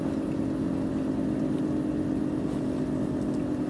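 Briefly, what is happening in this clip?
Federal Signal 2T22A dual-tone rotating outdoor warning siren sounding its steady Alert signal during a test: a sustained two-tone chord that drifts slowly lower in pitch and a little softer.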